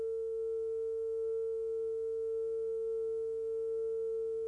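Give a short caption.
Steady line-up test tone that plays with colour bars at the head of a videotape: a single pure mid-pitched tone held at constant level.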